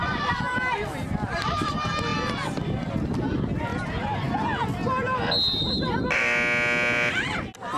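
Spectators shouting and cheering during a football play, then a short, steady high whistle blast and a loud buzzing horn lasting about a second and a half, which cuts off suddenly.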